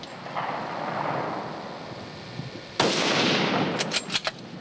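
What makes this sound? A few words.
rifle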